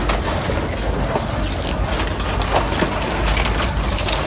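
Goats feeding at a wooden trough: scattered faint crunches and clicks of dry bread being eaten, over a low steady background.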